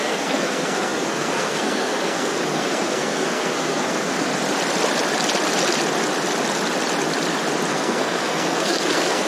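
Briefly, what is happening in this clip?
River water rushing in a steady, even stream.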